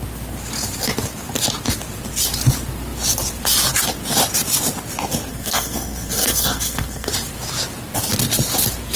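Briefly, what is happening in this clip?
A handful of small die-cut paper sticker flakes rustling and clicking against each other as they are leafed through by hand.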